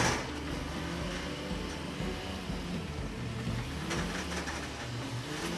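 Semi truck's engine running low and steady as the loaded flatbed rig pulls away slowly, with a short rush of noise right at the start.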